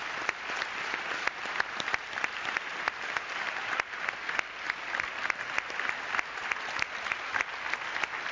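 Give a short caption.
Large theatre audience applauding steadily, a dense, sustained clapping.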